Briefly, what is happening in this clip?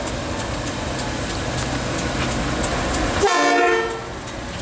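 Pacific National NR-class diesel-electric locomotives running steadily as they approach hauling a passenger train, growing louder.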